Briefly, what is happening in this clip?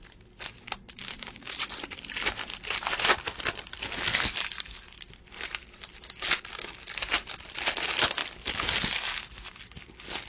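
Foil trading-card pack wrappers being torn open and crinkled by hand, an irregular crackling rustle in bursts.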